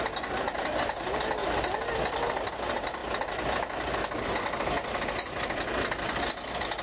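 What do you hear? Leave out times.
Scania K113CL bus's 11-litre DSC11 straight-six diesel running steadily with a hoarse sound, with no revving.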